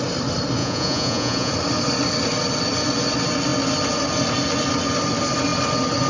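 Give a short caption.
20-inch Jet bandsaw with a carbide-tipped Laguna Resaw King blade cutting through a dogwood log.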